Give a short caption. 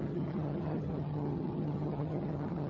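Freefall wind rushing over the camera's microphone.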